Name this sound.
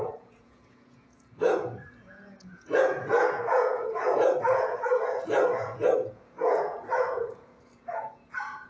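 dog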